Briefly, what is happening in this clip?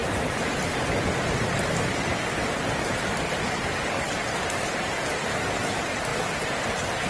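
Heavy rain falling steadily.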